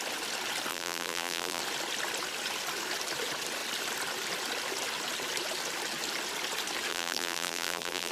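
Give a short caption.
Small mountain brook spilling in a little cascade over a rock step into a shallow pool: a steady babbling rush of water.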